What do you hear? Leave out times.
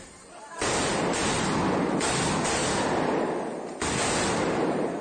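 A long string of firecrackers, more than seven metres of them hung from a bamboo pole, going off in rapid, continuous loud cracks.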